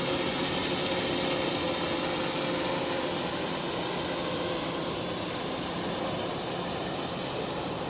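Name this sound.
quadcopter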